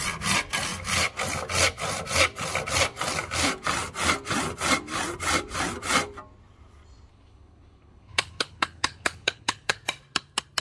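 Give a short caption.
Handsaw cutting a row of kerfs into a dense ebony handle blank.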